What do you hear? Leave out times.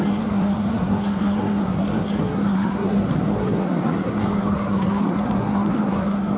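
Motor vehicle engines running in city traffic.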